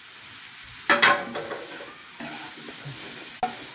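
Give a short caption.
Vegetables sizzling in hot oil in a pan on a gas burner.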